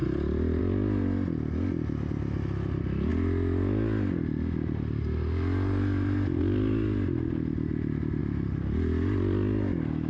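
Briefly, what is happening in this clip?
Dirt bike engine revving up and easing off over and over as it is ridden along a sandy trail.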